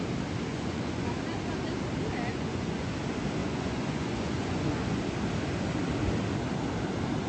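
River rapid pouring over rock ledges and small falls: a steady, unbroken rush of water.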